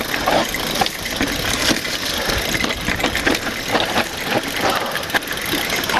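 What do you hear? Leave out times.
Mountain bike riding a rough dirt trail: steady tyre noise with constant rattling and frequent knocks from the bike over roots and rocks.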